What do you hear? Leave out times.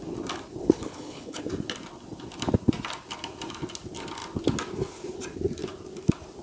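Rolled paper tubes being woven around the spokes of a round plywood weaving board: irregular light clicks, taps and rustles as the tube is pushed through and pressed down against the wood.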